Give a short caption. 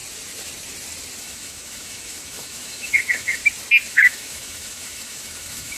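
Short, high bulbul chirps at the nest during feeding.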